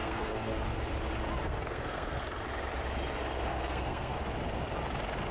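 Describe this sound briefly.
Steady, loud rotor and turbine noise from a low-flying AgustaWestland AW101 Merlin helicopter; later a Westland Lynx helicopter is heard.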